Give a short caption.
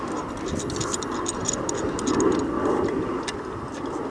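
Pipe wrench on a galvanized steel pipe elbow.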